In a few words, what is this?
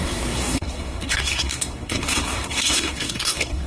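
spoon and plate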